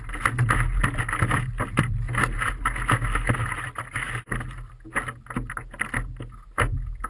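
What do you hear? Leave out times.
Water splashing and slapping against a stand-up paddleboard and its paddle as the board is paddled, with wind rumbling on the microphone.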